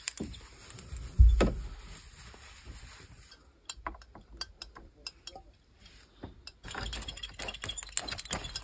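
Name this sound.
Christmas ornaments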